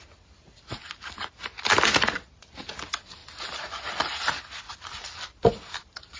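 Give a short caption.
A deck of oracle cards being shuffled by hand: irregular bursts of cards sliding and rustling against each other.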